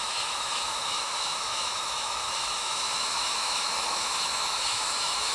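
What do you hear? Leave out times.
A small brush scrubbing a laptop logic board clean.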